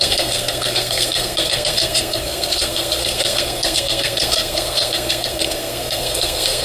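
Computer keyboard typing: faint, irregular keystrokes, several a second, over a steady low hum.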